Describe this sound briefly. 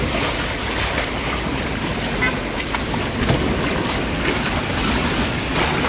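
Steady rushing wash of rainwater running over a wet street after a downpour.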